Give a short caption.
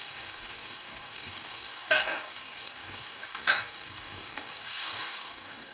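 Rajma curry sizzling in a non-stick frying pan on a gas stove with water just added.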